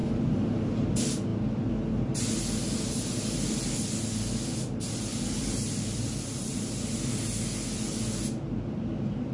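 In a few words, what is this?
spray gun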